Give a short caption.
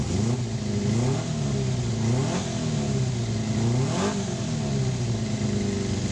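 Yamaha FZR250 inline-four engine, just tuned up with new valve shims, running steadily.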